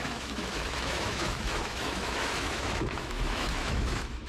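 Black plastic-jacketed insulated flex duct rustling and crinkling as it is handled and dragged through wooden roof trusses, with two dull thumps about two and a half and three and a half seconds in.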